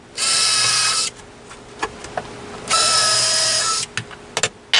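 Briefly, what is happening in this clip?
Cordless drill running into wooden boards.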